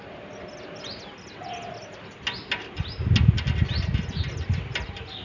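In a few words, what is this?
water splashing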